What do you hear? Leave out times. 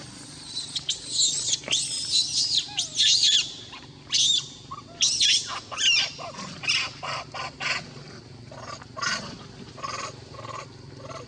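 Macaques calling.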